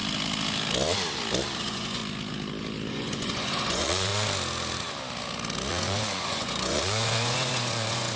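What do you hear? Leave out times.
Gas chainsaw cutting into the base of a large tulip tree trunk during felling. Its engine pitch sags under load and recovers several times.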